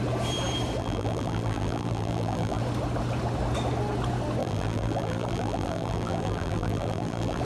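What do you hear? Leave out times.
Fish market ambience: a steady low hum under a continuous splashing, pouring noise like running water.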